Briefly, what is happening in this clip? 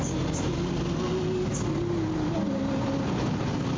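Steady street traffic: vehicle engines running, with their pitch shifting up and down now and then.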